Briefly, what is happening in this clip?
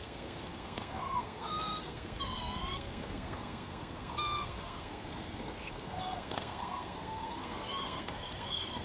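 A flock of waterbirds calling: many short, wavering calls overlapping throughout.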